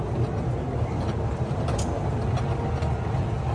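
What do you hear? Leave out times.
Kiddie ride train running along its track: a steady low rumble of the moving cars.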